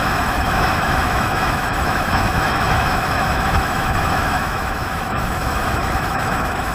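Boat engine running steadily: one constant droning tone over an even rushing noise.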